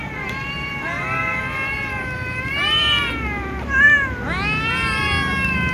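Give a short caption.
Several cats meowing over one another at feeding time, long rising-and-falling meows overlapping almost without pause. It is the pitiful begging of hungry cats waiting for food.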